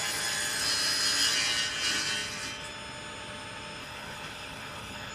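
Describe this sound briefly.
Benchtop thickness planer running with a loud, steady high whine while planing boards to final thickness.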